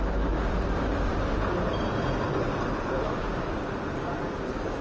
25.05.2009 22:00 kiosk, fußgänger, kleine hunde
empty street, pedestrians passing by, little dogs fighting